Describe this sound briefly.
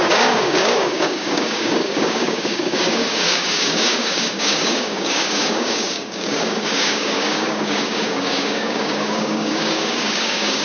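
Race motorcycle engines running and being revved, their pitch rising and falling again and again.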